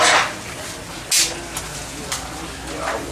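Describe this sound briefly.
Bamboo culm being split by hand, bent and twisted apart: a scattering of sharp cracks and snaps as the fibres part along the split.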